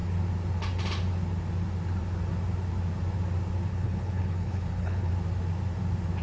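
Steady low electrical hum, the loudest sound throughout. About half a second in there is a brief scratchy rustle, and a few faint ticks follow later, as a wood mouse moves among the seeds and husks in the feeder box.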